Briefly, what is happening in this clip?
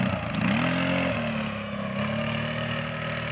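ATV engines running and revving under load as the quads push through tall grass and brush, with a few knocks along the way.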